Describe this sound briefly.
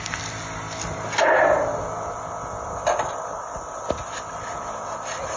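Roofing work on wood: scattered knocks and some scraping.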